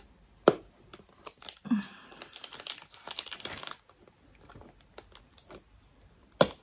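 Plastic wrap and tape crinkling and tearing on a cardboard box being picked open by hand, with scattered small clicks and taps. Two louder clicks stand out, one about a second in and one near the end.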